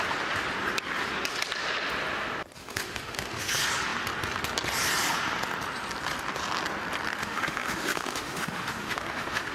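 Ice hockey skates carving and scraping on rink ice, with many sharp clicks of stick blades and puck. Two hissing scrapes of skate blades biting into the ice stand out about three and a half and five seconds in.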